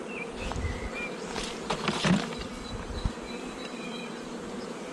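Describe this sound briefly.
Honeybees buzzing steadily over an open hive.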